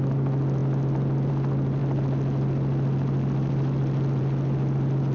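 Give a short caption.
Robinson R44 helicopter heard from inside the cockpit: the steady drone of its six-cylinder Lycoming piston engine and rotor drive, dominated by a strong, unchanging low hum.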